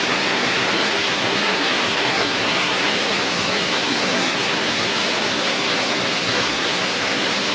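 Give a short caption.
Steady rushing hiss of a tall cascading waterfall, Bridal Veil Falls, about 60 metres high.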